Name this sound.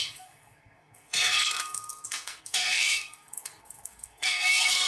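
spatula on wok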